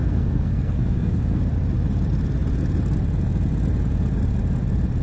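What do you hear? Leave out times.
Yamaha XVS1300CU Stryker cruiser's V-twin engine running steadily while the motorcycle is ridden along a winding road, with a steady rush of wind and road noise over it.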